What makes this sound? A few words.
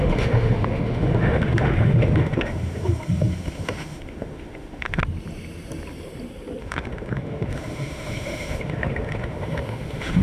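water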